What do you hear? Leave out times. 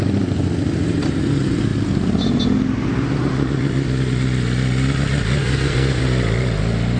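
Ducati Panigale V4 superbike's V4 engine with a Termignoni full-system exhaust.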